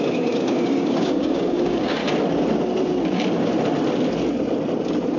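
Razor Crazy Kart XL electric drift kart driving over rough, bumpy ground: a steady electric motor whine over the rumble and rattle of its small wheels on the surface. The whine fades about halfway through.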